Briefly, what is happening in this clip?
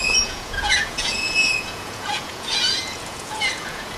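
Hand water pump squeaking as its handle is worked up and down, a short high squeak on each stroke.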